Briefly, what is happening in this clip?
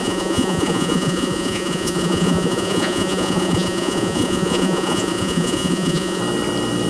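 A cat eating dry kibble out of a hand, with a few faint crunches, over a steady hum with high, constant tones.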